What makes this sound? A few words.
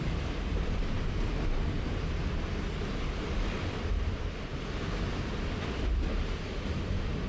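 ocean waves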